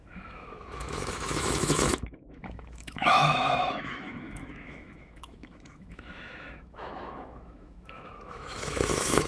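Close-miked eating of chewy instant ramen noodles in spicy broth: a loud slurp of noodles about a second in, chewing, and a brief voiced exclamation about three seconds in. Near the end comes a noisy slurp of broth from a spoon.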